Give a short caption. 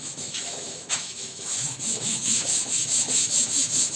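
A hand rubbing back and forth over cardboard, pressing a glue-coated cardboard panel onto black poster board so the glue takes.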